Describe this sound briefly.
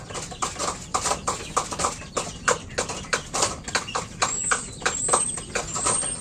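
Chicken coop sounds: a few low, soft calls from the birds now and then over a constant patter of irregular clicks.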